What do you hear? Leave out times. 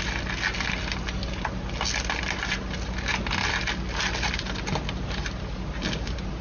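Plastic film wrapper of a triangle kimbap kit crinkling in several bursts as it is folded around the rice ball, with a few light taps of utensils.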